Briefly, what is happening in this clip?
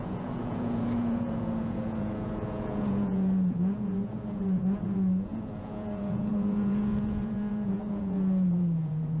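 Honda Civic EG's B18C Type R 1.8-litre four-cylinder VTEC engine, heard from inside the cabin while driven hard.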